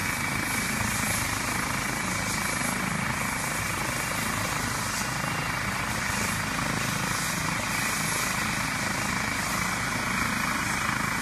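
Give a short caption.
Eurocopter EC135 twin-turbine rescue helicopter running on the ground with its rotor turning, ahead of lift-off. It makes a steady rotor and engine noise with a high turbine whine, growing slowly louder.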